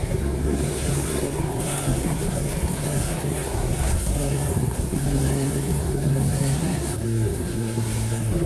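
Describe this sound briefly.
Small fishing boat's engine running steadily under way, its note shifting in pitch a couple of times, with wind rushing over the microphone and water hissing past the hull.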